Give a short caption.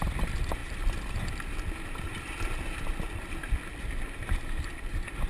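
Steady low rumble of wind buffeting a moving microphone, with scattered sharp clicks and knocks.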